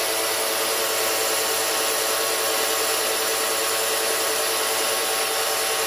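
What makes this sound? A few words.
pressure washer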